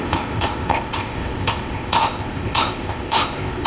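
A run of short, sharp light clicks or taps, irregular at first and then falling into about two a second, some of them doubled, over a quiet room.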